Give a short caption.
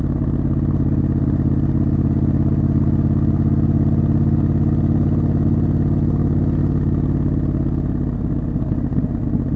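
Triumph Scrambler 1200 XC's 1200 cc parallel-twin engine under way.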